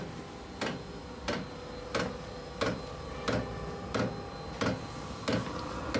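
Diesel air heater's fuel dosing pump ticking steadily, about one and a half clicks a second, as it meters diesel to the burner at start-up.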